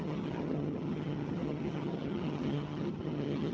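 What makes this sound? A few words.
jet engine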